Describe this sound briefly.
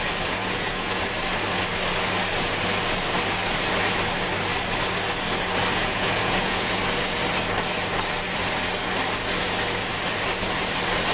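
Gravity-feed paint spray gun hissing steadily as it sprays paint, the hiss breaking off for an instant a few times. A steady low hum runs beneath it.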